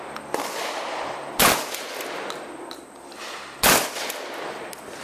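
Two 12-gauge shotgun shots, about two seconds apart, each followed by a short echo, with fainter sharp clacks between them.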